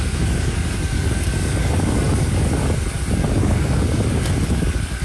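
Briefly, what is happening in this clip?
Wind buffeting the microphone and road noise from riding on a moving motorbike, a steady rush heaviest in the low end that swells and dips.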